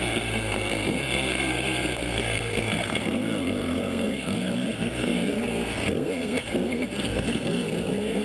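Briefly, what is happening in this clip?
KTM 300 EXC two-stroke single-cylinder enduro engine under way, its pitch rising and falling again and again as the throttle is opened and closed and the gears change.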